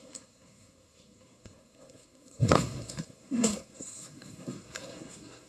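A person chewing a mouthful of rice and pig intestine with the mouth closed, with two short, louder mouth sounds about two and three seconds in.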